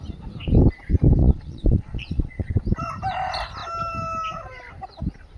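A rooster crowing once: a drawn-out crow of under two seconds, starting about two and a half seconds in, that holds one note and then falls away. Before it, a few heavy low thumps are the loudest sounds.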